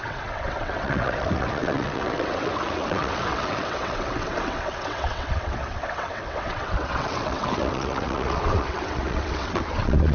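Water rushing and splashing past the hull and through the wake of a Sea Pearl 21 sailboat under sail in choppy seas, a steady wash of noise with wind buffeting the microphone.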